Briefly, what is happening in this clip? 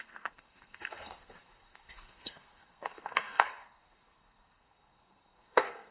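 Footsteps crunching and cracking over debris, irregular and fairly faint.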